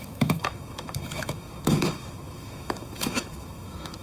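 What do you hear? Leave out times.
Light clicks and taps of handling at a desk: a scattered run of small clicks.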